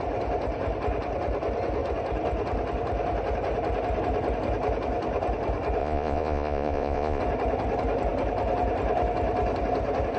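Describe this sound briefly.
Kubota RT140 walking tractor's single-cylinder diesel engine chugging steadily under load while it pulls a plough tine through dry soil.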